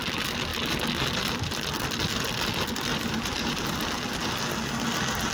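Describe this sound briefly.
Rain hitting a moving car's roof and windscreen as a dense, fine ticking, heard inside the cabin over a steady hiss of tyres on the wet road.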